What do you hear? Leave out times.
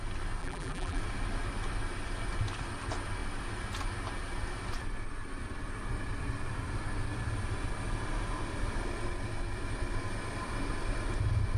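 A large pot of salted water boiling hard, with a steady low rumble and a few faint knocks, as an octopus is being boiled in it.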